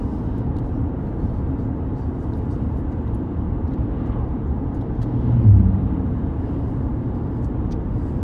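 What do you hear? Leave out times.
Steady low rumble of road and engine noise inside the cabin of an Infiniti Q50 driving at highway speed.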